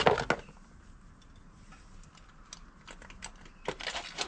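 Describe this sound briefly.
Soil and fine roots of a Satsuki azalea root ball crackling and tearing as it is teased apart by hand and with a small tool in a plastic pot. Short scattered crackles and scrapes.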